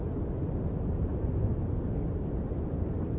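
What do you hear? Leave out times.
Steady, low rumbling noise with no pitch or rhythm: the masking track of a subliminal recording, with the affirmations mixed in below hearing.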